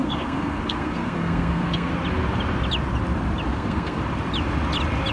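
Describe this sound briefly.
Small birds chirping.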